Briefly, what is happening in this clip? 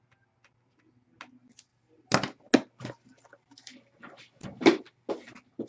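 A run of irregular clicks and knocks, like things being handled on a desk.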